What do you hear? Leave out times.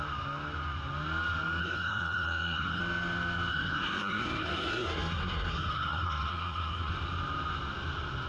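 Snowmobile engine running steadily under way.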